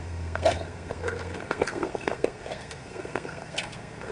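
Broken pieces of fried semolina fritters dropped by hand from a steel plate into a stainless-steel mixer-grinder jar: scattered light clicks and taps of the pieces and the metal plate against the jar.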